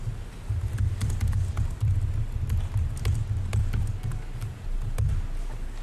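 Typing on a computer keyboard: a continuous, irregular run of keystroke clicks with dull thuds, and one sharper knock near the end.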